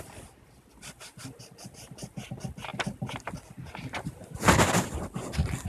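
Pencil scratching on paper in quick short strokes, with a louder rustle about four and a half seconds in.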